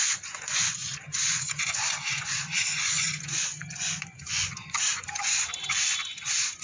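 Plastic trigger spray bottle pumped over and over, each squeeze a short misting hiss, about two a second.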